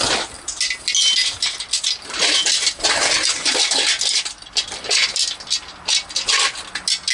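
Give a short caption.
A folding steel engine hoist (cherry picker) being wheeled over rough ground, its hanging chain and steel frame clinking and rattling in quick, irregular runs.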